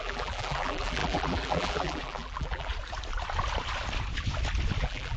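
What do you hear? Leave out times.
Shallow river water splashing and sloshing around a seine net packed with live vendace as it is worked by hand, with wind rumbling on the microphone.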